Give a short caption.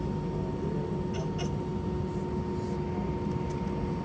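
Steady cabin noise of an Airbus A319 taxiing, heard from a window seat over the wing: an even low rumble of the jet engines with a thin steady whine above it.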